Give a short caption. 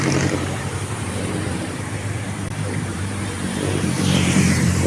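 Road traffic passing on wet asphalt: a steady wash of vehicles, with cars going by one after another, each swelling and fading with tyre hiss.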